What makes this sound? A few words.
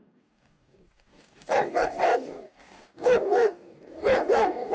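dog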